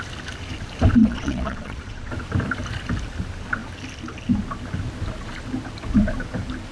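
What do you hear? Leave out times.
Double-bladed Nokomis kayak paddle dipping into the water.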